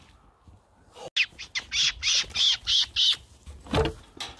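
A quick run of about eight short, high, harsh squeals over about two seconds, followed by a single sharp knock about three and a half seconds in.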